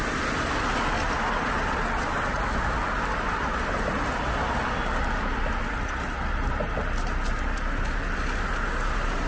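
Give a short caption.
Steady outdoor city-street ambience: a continuous low rumble with a few faint, short bird calls.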